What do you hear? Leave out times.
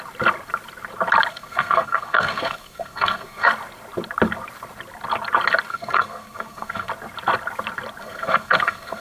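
Double-bladed kayak paddle splashing into seawater on each stroke, with choppy water slapping around the kayak's hull: an irregular run of sharp splashes.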